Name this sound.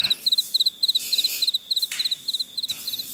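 cricket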